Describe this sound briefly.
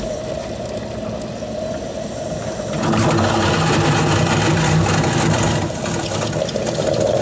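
Bosch Tassimo Happy pod coffee machine brewing an espresso pod.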